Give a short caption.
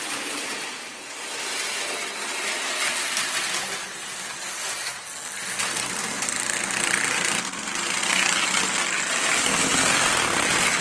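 Electric toy Thomas the Tank Engine model train running on its track, a steady motor whir and wheel rumble.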